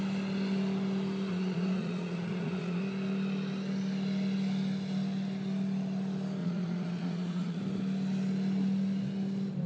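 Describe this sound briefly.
Off-road 4x4 engines working in deep mud.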